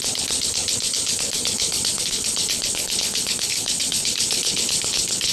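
Two lato-lato clacker toys, pairs of hard plastic balls on strings, being swung at once so the balls knock together in rapid, steady clacks, about eight to ten a second.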